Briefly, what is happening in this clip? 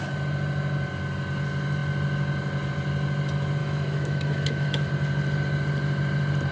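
A machine running steadily.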